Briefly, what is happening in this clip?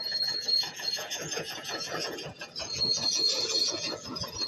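Komatsu D155A crawler bulldozer driving close by: its diesel engine running and steel tracks clattering, with an on-and-off high-pitched squeal from the undercarriage.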